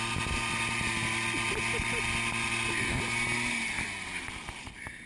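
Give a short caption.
Honda Aero 80 scooter's 80cc two-stroke single held at steady high revs while the rear tyre spins and smokes on asphalt in a burnout, with frequent sharp clicks.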